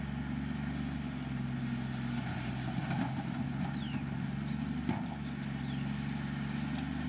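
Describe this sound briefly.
Heavy construction machine's diesel engine running at a steady, even speed.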